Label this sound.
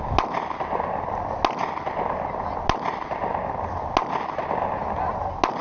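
gunshot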